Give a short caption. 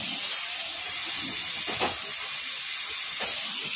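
Gas blowtorch flame hissing steadily while it melts lead into a battery terminal mould, swelling and easing a few times.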